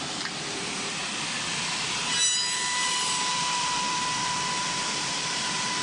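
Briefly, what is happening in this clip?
Wellmax MX7203 wood copy shaper running: its spindle cutter shapes wooden brush blocks, a steady machine noise with the cutting of wood.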